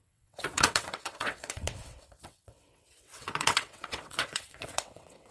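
Glossy paper pages of a large picture book being handled and turned, crinkling and rustling in two bouts: one starting about half a second in, the other a little after three seconds.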